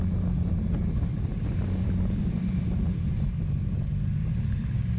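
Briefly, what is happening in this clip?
Motorcycle engine running while riding, with wind noise over the microphone.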